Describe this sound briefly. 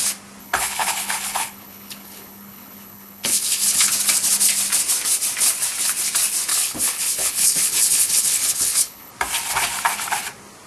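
Stencil brush scrubbing paint through a stencil onto paper: a rapid, dry scratching of bristles, broken by a few short pauses.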